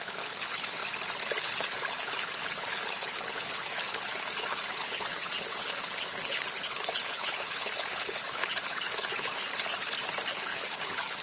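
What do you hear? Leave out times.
Steady trickle of running water in a small irrigation ditch.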